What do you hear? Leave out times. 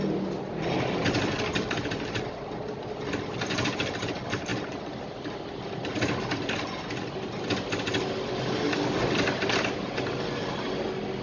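Scania K320IA bus running in traffic, heard from the driver's cab: a steady engine and road noise with rattles.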